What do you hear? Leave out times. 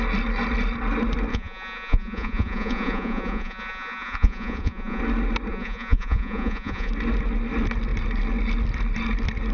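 Loud, steady rush of wind buffeting the microphone of a camera riding on a moving BMX bike, with rumble from the tyres on the track. The rush drops away briefly several times.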